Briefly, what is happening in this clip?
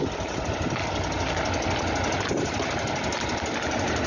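Scania K400EB coach's 13-litre inline-six diesel idling with a steady low rumble, louder close to the rear engine compartment.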